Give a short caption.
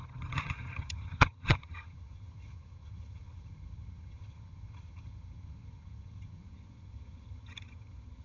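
Wind buffeting and bumping on a motocross bike's mounted camera while riding over a dirt track.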